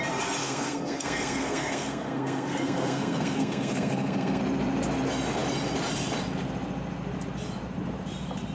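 Diesel freight locomotive passing close by, loud, with a steady engine drone over wheels clattering on the rails. The tail of a horn blast cuts off at the start, and the sound eases off slightly near the end as the locomotive moves away.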